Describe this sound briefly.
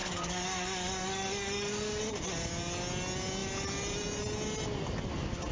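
Rotax DD2 kart's 125 cc two-stroke engine at full racing pace.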